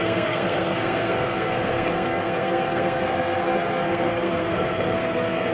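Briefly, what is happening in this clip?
Small DIY CNC lathe's spindle running at 400 RPM with a steady whine of several tones and a hiss while the tool faces a 3D-printed ABS part, throwing stringy chips.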